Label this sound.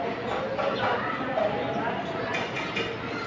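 bird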